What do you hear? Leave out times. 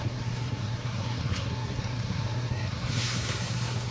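Steady low machine hum of kitchen equipment, with faint background voices and a few light clicks.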